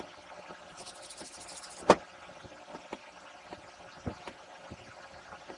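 Emery cloth rubbed quickly back and forth on the rusted, pitted end of a mower engine's crankshaft, a rapid rasping for about a second, which ends in a sharp click. A few faint clicks follow.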